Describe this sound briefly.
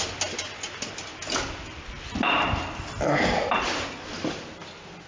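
Irregular knocking and clattering of metal and loose debris inside a concrete bunker passage, with footsteps.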